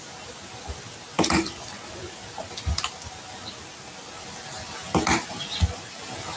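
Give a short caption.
Computer mouse clicking a handful of times, some clicks coming in quick pairs.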